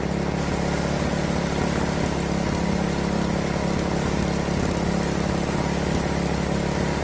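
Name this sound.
small engine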